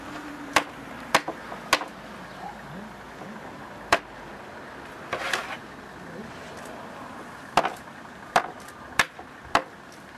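Hammer blows on the hub of a wooden spoked cart wheel: about ten sharp strikes at irregular spacing, some in quick pairs.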